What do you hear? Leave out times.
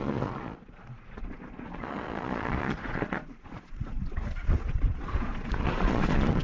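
Mountain bike descending a rough dirt-and-rock trail, heard from the rider's helmet camera: wind rushing over the microphone and tyres grinding over dirt and stones, with many short rattles and knocks from the bike.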